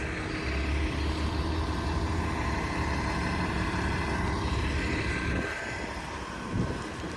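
City transit bus running at a stop: a steady low engine rumble with a steady whine above it, easing off about five and a half seconds in.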